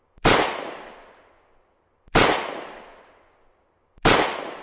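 Three loud bangs, evenly spaced about two seconds apart, each ringing out in a long fading tail.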